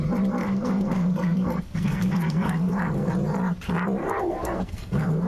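A cat growling over a raw fish it is eating, a low wavering drone in long stretches with brief breaks.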